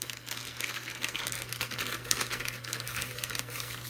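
Plastic packaging of an MRE flameless ration heater crinkling and rustling as it is handled, a dense run of irregular crackles with one sharper crackle a little past the middle, over a steady low hum.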